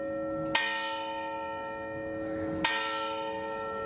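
Church tower bell tolling: two strokes about two seconds apart, each ringing on into the next. The ringing cuts off suddenly near the end.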